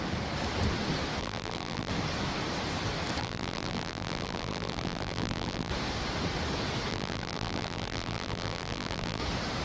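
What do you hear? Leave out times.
Steady rain falling.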